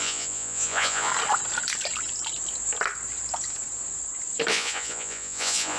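Small hand shovel digging wet gravel from a shallow stream bed and tipping it into a plastic screen pan: scattered knocks and clatters of stones, the sharpest about four and a half seconds in, with water sloshing.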